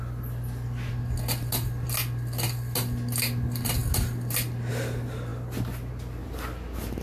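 Monte Carlo mini ceiling fan running with a steady low motor hum, which drops away about six and a half seconds in. A run of sharp, irregular clicks sounds in the middle, with a few more toward the end.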